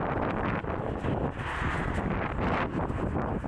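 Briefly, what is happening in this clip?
Loud, gusting wind noise buffeting the microphone.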